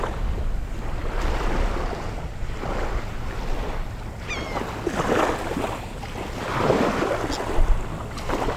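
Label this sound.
waves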